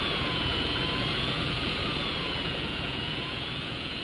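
Electric fishing reel winding line in, its motor whine wavering slowly up and down as the load on the line changes, over a steady low rumble.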